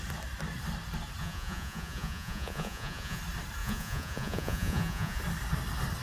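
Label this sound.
steam locomotive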